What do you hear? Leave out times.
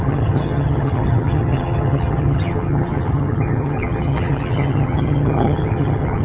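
Steady high-pitched insect trill, as from crickets, over a constant low rumble, with a few faint short chirps scattered through.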